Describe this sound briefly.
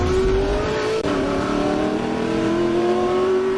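Car engine accelerating hard.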